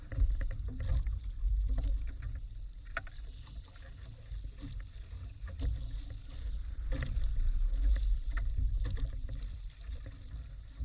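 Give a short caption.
Wind buffeting the microphone in a low, gusting rumble, with sea water washing around a small outrigger boat on choppy water. There are a few light knocks now and then.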